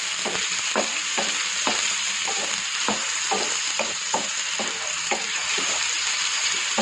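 Chopped tomatoes and onions sizzling in hot oil in a frying pan, stirred with a wooden spatula that taps and scrapes against the pan in irregular knocks, two or three a second, over the steady sizzle.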